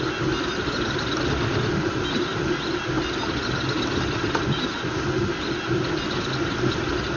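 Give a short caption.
Voron V2.4 CoreXY 3D printer printing fast: the stepper motors and belts whir as the toolhead darts back and forth, over the steady hum of the cooling fans.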